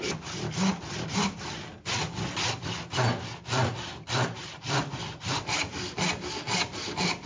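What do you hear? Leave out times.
Hand saws ripping walnut by hand, steady push-and-pull strokes rasping through the wood.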